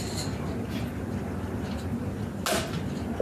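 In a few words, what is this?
kitchenware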